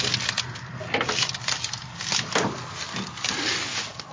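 Footsteps crunching through dry, dead grass and brittle weeds: an irregular series of crackling snaps.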